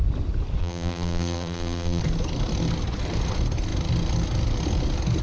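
Steady low rumble of wind on the microphone and water along the hull aboard a sailing yacht under way, with a slight change in the sound about half a second in.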